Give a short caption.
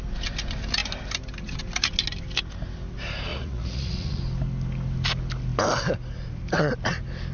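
A low steady drone underneath.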